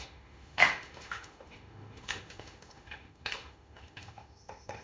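Raw mutton pieces dropped and scraped off a ceramic plate into an aluminium pressure cooker: one sharp knock about a second in, then scattered softer wet knocks and clinks of the plate against the pot.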